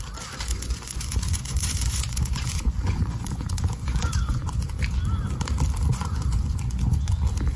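Small fire of dry leaves, grass and twigs crackling in a metal fire pit, with irregular sharp ticks and pops over a low rumble of wind.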